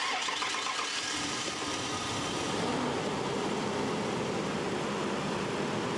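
1992 Ford Explorer's 4.0-litre V6 starting almost at once and then running steadily. It is catching on its newly replaced fuel pump, its first run on gasoline in years.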